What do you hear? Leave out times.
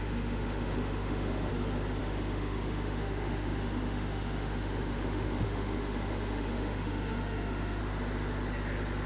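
A steady low hum of machine or electrical noise, unchanging throughout.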